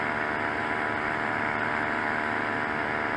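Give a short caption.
Paramotor engine and propeller running steadily in flight, heard from on board with a constant airflow hiss.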